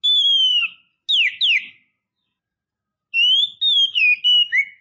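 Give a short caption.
Female oriental magpie-robin (kacer) calling: a short harsh note.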